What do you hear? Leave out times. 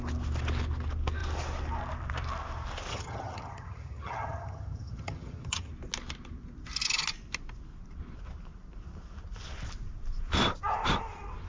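Beagles baying on a rabbit's trail.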